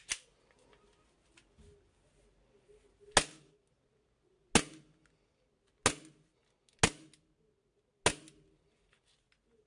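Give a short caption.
Gas hissing in two bursts as an airsoft gas blowback pistol's magazine is charged.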